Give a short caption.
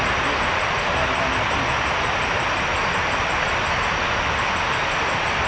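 Steady, even rushing noise with a faint, rapid high ticking over it.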